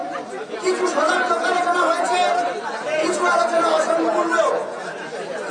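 Speech: a man's voice over a microphone, with other voices chattering around it.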